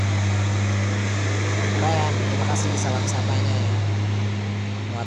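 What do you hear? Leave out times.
Diesel engine of a heavily loaded Hino dump truck pulling uphill as it passes close by.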